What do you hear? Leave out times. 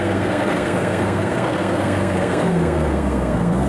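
Kubota DC60 combine harvester running steadily while cutting standing rice: a continuous engine drone with the machinery running.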